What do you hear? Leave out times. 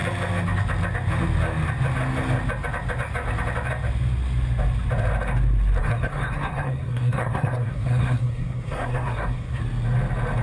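Four-cylinder enduro race car's engine running hard under racing load, heard from on board the car. The note is loud and steady, with small shifts in pitch as the throttle changes.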